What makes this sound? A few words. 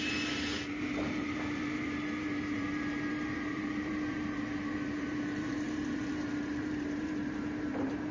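table saw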